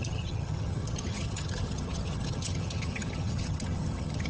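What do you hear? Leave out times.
Cats crunching dry kibble from plates: faint, irregular crunching clicks.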